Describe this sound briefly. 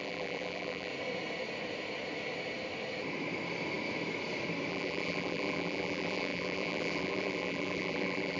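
Propane forge burner running with a steady roar while it brings a steel billet up to forge-welding heat.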